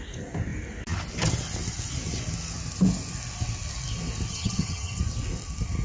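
Flatbread sizzling on a hot iron tawa over a dung-cake fire: a steady hiss that sets in about a second in. A sharp click comes just after, and a dull knock about three seconds in.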